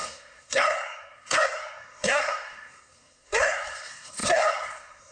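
Border Collie barking at flickers of light reflected across the floor: a run of sharp barks, about one every 0.8 s, with a short pause near the middle.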